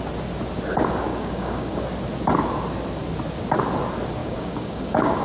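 Tennis ball struck back and forth by racquets in a baseline rally: four sharp hits, each about 1.2 to 1.5 seconds apart, over a quiet, steady stadium hush.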